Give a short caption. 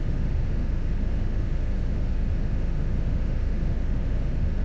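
Steady low rumble of a car heard from inside the cabin, unchanging throughout.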